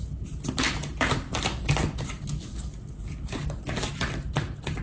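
Tarot cards being handled, with irregular soft clicks and swishes as the cards are moved and laid down.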